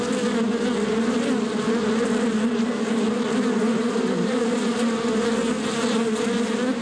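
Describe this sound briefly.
Many honey bees buzzing together at a wild comb: a steady, even drone at one constant pitch, without a break.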